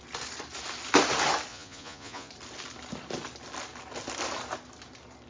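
An Amazon shipping mailer bag crinkling and rustling as it is cut and pulled open by hand, with the loudest burst of crinkling about a second in.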